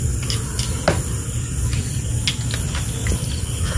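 A few short, sharp plastic clicks and knocks as the hose is pushed onto the spray gun handle of a knapsack sprayer, the loudest about a second in, over a steady low background noise.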